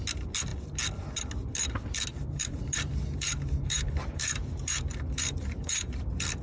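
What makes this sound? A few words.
ratchet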